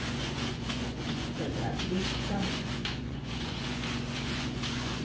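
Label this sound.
sponge scrubbing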